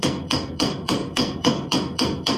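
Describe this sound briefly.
A hammer driving a wooden wedge into the top of a new oak handle to fix a cobbler's hammer head.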